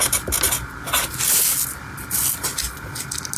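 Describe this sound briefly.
Felt-tip marker writing on lined notebook paper: short, uneven scratchy strokes as letters are drawn.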